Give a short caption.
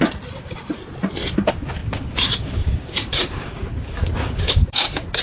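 Scattered taps, clicks and rubbing of floor tiles being pressed and shifted by hand on concrete.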